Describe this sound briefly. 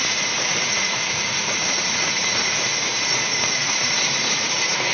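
Large vertical band saw ripping lengthwise through a thick timber beam that is being pushed through by hand: a steady, high hiss of the blade cutting the wood.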